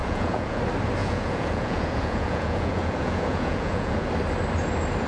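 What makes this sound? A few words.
diesel locomotive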